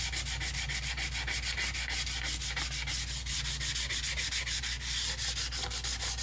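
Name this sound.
sandpaper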